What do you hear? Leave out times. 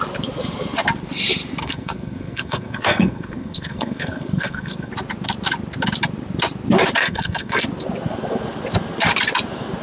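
Small screwdriver working out the screws that hold a laptop's LCD panel in its lid: scattered light clicks and ticks of metal on metal and plastic, with a few short clusters of quicker clicks.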